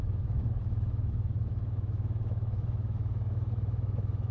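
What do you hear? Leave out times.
ATV engine running steadily as the quad rides along a gravel track, a constant low hum with tyre and gravel noise over it.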